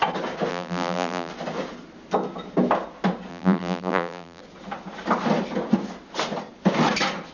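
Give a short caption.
Cooper driving hoops down onto a wooden barrel with a hammer and hoop driver: repeated, irregular knocks of hammer on driver and hoop, with the wooden staves clattering and shifting.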